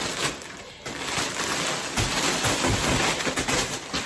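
Thin plastic mailer bag crinkling and rustling as it is pulled open and shaken out, with a cluster of louder rustles in the second half.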